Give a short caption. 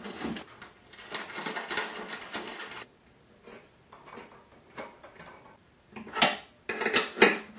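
Metal parts and hand tools clinking and rattling as a roller chain is fitted and the motor bracket bolts are tightened with a wrench.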